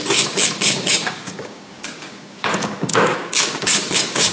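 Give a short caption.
Screwdriver backing small screws out of a hard drive in its carrier.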